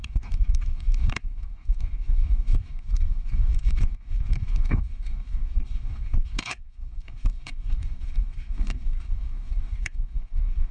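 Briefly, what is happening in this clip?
A dog running hard over dry leaf litter, heard from a GoPro Hero3 strapped to her back. Her gait makes a fast, continuous run of thumps and jolts, with rustling and crackling of leaves underfoot and a heavy low rumble from the camera being shaken.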